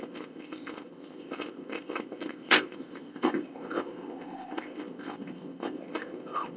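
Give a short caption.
Close-up chewing and biting of raw, unfried fish: irregular wet crunches and mouth clicks throughout.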